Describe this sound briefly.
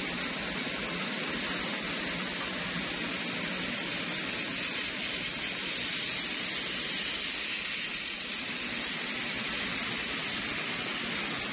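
Several battery-powered toy trains running on plastic track: a steady whir of small electric motors and gears with a high motor whine and the rattle of wheels on the track. The sound drops slightly in level a little after the two-thirds mark.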